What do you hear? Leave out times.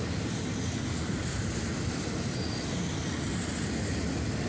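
Intermodal freight train's container cars rolling past at close range: a loud, steady rumble and clatter of steel wheels on the rails.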